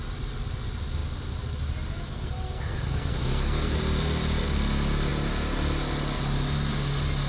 三隆宮, Hsiao Liouciou Island - In the square
In the square, in front of the temple